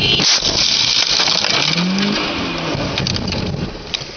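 A car crash at highway speed, as the dashcam car hits an old Lada saloon that has pulled across in front of it. There is a loud impact about half a second in, followed by a few seconds of crunching and scraping that die away near the end.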